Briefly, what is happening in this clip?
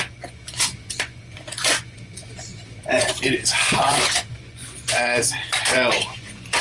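A cardboard Topps Pro Debut hobby box being torn open and its foil card packs pulled out and stacked: repeated tearing and crinkling with light knocks on the table.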